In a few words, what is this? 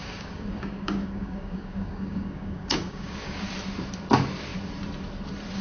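printer parts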